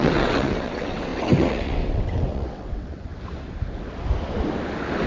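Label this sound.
ocean waves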